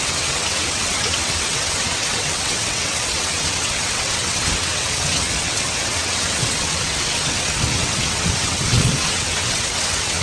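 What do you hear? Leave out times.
Heavy rain falling steadily on pavement, cars and foliage.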